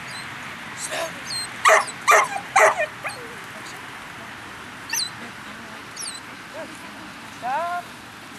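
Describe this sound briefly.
A Rottweiler barking while working sheep.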